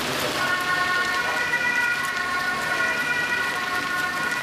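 An emergency vehicle's siren comes in about half a second in, holding steady tones over a constant background of street noise.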